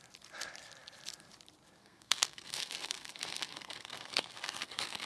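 Small plastic packet crinkling as it is handled, with a sharp crackle about two seconds in and steadier crinkling after it.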